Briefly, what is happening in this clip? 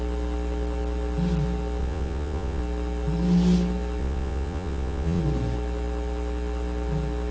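Steady electrical mains hum, a constant low buzz with evenly spaced overtones.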